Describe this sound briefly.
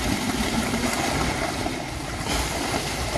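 Mallard ducks splashing and flapping their wings in the water: a steady rush of splashing with scattered small slaps.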